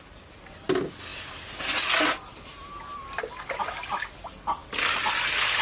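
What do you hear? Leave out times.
Water poured from a plastic dipper into an aluminium basin.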